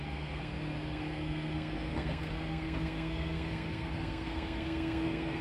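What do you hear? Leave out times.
Seibu New 2000 series electric train heard from inside a passenger car, running between stations: the whine of its traction motors and gears rises slowly in pitch and grows louder as the train gains speed, over the steady rumble of the wheels on the track.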